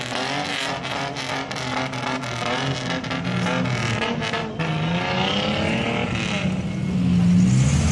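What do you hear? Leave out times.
Bosozoku-style modified car engines revving as the cars pull away.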